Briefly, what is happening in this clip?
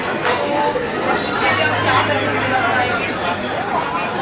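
Indistinct background chatter: several people talking at once, none of them close to the microphones.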